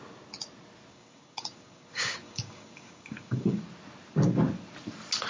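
A few quiet computer mouse clicks, spaced about a second apart, with a few softer, duller sounds between them.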